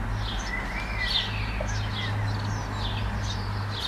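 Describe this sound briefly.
Birds chirping: many short, quick chirps.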